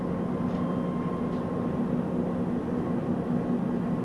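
Iowa Interstate diesel switcher locomotive running with a steady drone.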